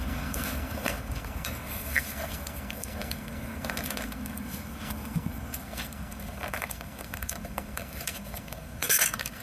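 Handling noise and small plastic clicks from a Canon AF35ML compact film camera as its back-cover latch is slid. A loud cluster of sharp clicks about eight and a half seconds in, as the back cover comes open.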